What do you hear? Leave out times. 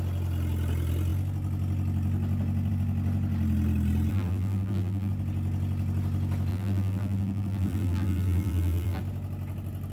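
Compact excavator's diesel engine running steadily, swelling now and then under hydraulic load as the arm and bucket work. A few knocks and clatter of the bucket digging through debris.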